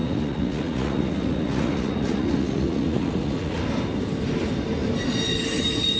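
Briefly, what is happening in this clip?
Canadian National double-stack container freight train rolling through the tight curve of a rail cloverleaf, its wheels squealing against the rails over a steady rumble of passing cars.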